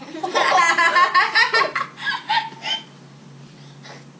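A boy laughing hard in loud, choppy bursts that die down about three seconds in.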